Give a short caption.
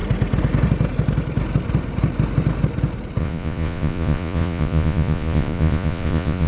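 1946 Indian Chief's flathead V-twin running at a high idle just after a cold start. It is still warming up, and will idle down as it warms.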